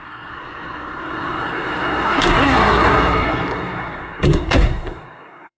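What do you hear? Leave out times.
A car driving past.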